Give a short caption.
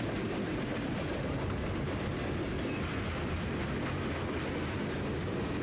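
Freight train cars, mostly covered hoppers, rolling past close by: steel wheels running on the rails in a loud, steady rumble.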